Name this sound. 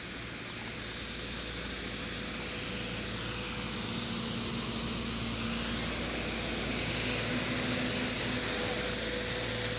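truck engine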